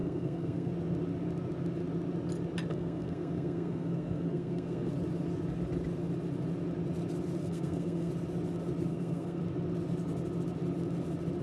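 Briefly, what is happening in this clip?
Steady low mechanical hum, like a motor or fan running without change.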